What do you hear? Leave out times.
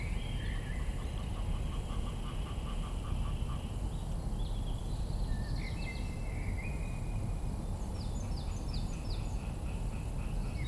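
Spring woodland pond chorus: songbirds calling in short high phrases, often three or four quick notes in a row, throughout.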